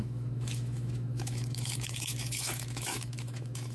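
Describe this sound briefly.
Baseball trading cards and their foil pack wrappers handled by hand.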